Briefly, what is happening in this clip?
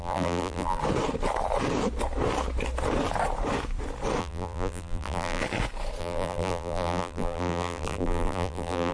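Close-miked crunching as a stick of frozen ice foam coated in matcha powder is bitten and chewed: a dense, unbroken run of quick crisp crackles.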